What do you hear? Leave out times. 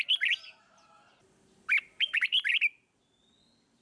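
Red-whiskered bulbul singing.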